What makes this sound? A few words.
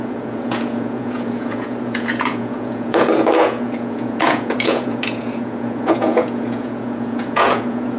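cordless drill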